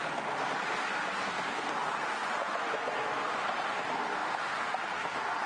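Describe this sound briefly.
Steady freeway traffic noise, a continuous even rush without distinct events.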